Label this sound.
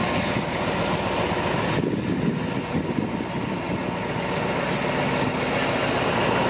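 train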